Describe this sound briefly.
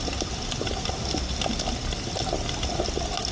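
Underwater ambience on a shallow coral reef, picked up by a submerged camera.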